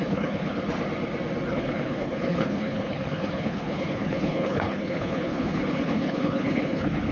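Steady machine drone with several even tones, with one light click about four and a half seconds in.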